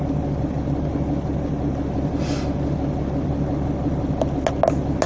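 Four sharp clicks in quick succession near the end, keypad buttons being pressed on a handheld Autel MaxiCheck Pro scan tool, over a steady low hum inside the car.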